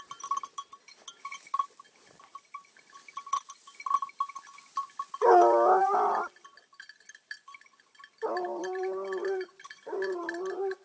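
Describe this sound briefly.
Black and tan coonhound baying on a wild boar hunt, in four long, drawn-out bawls.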